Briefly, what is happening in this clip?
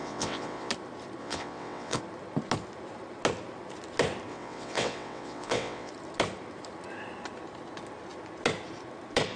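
Hand hammer forging red-hot steel, a cut-down adjustable wrench being drawn into a knife, on a small steel anvil block.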